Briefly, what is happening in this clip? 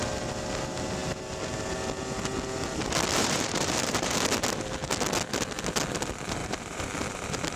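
Lambretta scooter's single-cylinder two-stroke engine running at cruising speed, its pitch creeping slowly up, under heavy wind noise on the microphone that gusts louder several times.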